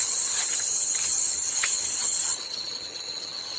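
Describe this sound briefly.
Forest insect chorus.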